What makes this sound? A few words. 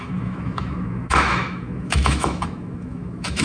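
knife chopping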